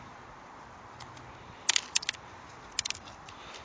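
Knife cutting into a fresh yellow Primo pepper, giving a few faint crisp clicks and crackles of splitting flesh: a cluster about two seconds in and a couple more about a second later.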